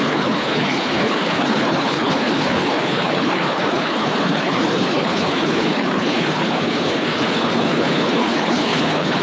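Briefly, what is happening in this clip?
Steady rushing noise of wind and choppy, breaking waves on a rough sea, with a faint low hum coming and going in places.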